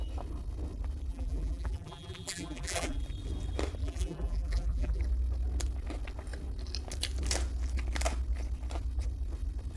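Close-up chewing and crunching of fried street food, with many short crisp crunches and mouth clicks, over a steady low rumble.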